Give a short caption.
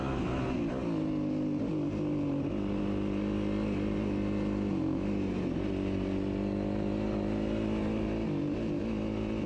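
Yamaha WR250F four-stroke single-cylinder dirt-bike engine under way on a trail.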